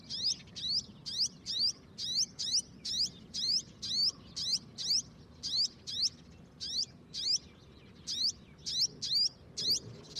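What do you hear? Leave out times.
Sunbird calling.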